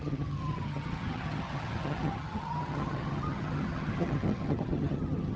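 Steady low road and wind rumble from a car driving, with a faint distant siren wailing over it: its pitch slides down, then back up, and it fades out about halfway through.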